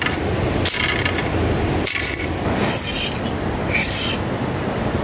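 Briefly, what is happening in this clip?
A machete and knife working green bamboo: scattered sharp cracks and knocks as the blade bites and splits the bamboo.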